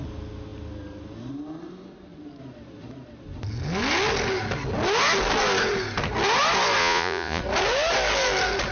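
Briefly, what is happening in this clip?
Lamborghini Gallardo's V10 engine catching with a loud burst and settling into a fast idle.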